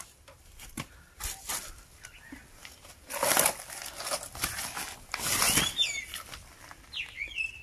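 A few short bursts of rustling noise, the loudest about three and a half and five and a half seconds in, with faint bird chirps about six seconds in and again near the end.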